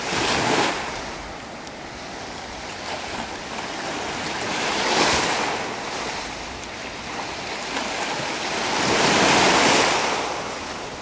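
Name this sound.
sea waves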